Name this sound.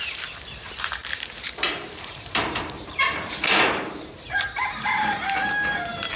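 rooster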